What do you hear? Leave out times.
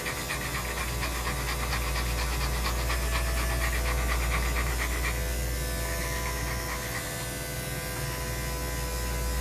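Electric dog clippers with a #10 blade running steadily while a dog pants.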